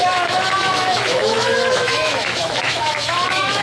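Voices calling out in drawn-out, wavering cries, with quick sharp claps throughout.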